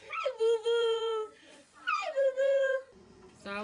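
A baby vocalizing: two long, high-pitched squeals, each starting with a quick rise and then held steady. A woman's voice comes in briefly near the end.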